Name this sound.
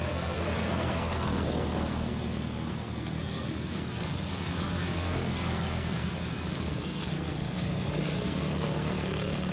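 vehicle engine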